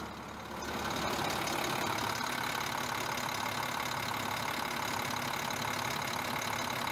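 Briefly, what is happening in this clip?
International DT466 inline-six turbo diesel engine of a dump truck idling.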